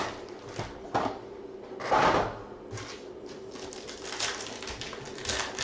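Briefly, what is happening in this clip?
Cardboard trading-card hobby box being opened and its foil card packs handled: a run of irregular rustles, scrapes and foil crinkles, with a few louder crackles, over a faint steady hum.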